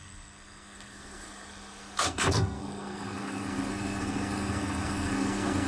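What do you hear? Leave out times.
1942 Siemens elevator machinery and controls.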